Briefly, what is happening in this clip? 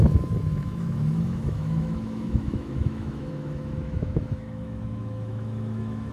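A car's engine running as the car drives off and moves along slowly.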